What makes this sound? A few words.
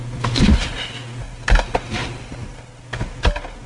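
computer keyboard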